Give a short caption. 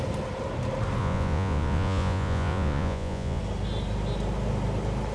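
Auto-rickshaw's small engine running steadily with road and traffic noise, heard from inside its open-sided cabin while it drives along.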